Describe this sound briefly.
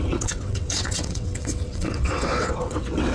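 A man eating meat from a cooked sheep's head with his hands: wet chewing and smacking mouth sounds broken by irregular sharp crunchy bites.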